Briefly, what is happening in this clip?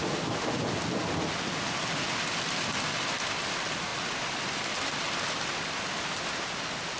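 Steady heavy rain during a thunderstorm.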